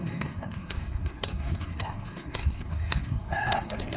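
Scattered light clicks and ticks at irregular spacing, with faint children's voices in the background and a child calling out briefly near the end.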